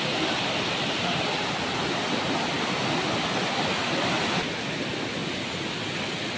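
Waterfall rushing steadily in full flow, its water muddy after rain. About four seconds in it cuts abruptly to the slightly quieter, even rush of a muddy stream running over rocks.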